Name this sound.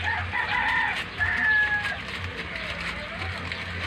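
rooster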